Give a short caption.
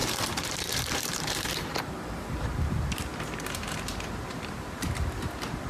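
Clear plastic zip-lock bag crinkling as it is opened and handled and a lemon wedge is taken out.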